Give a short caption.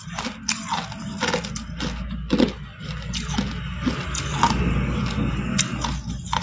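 Hard ice being bitten and crunched between the teeth, close up.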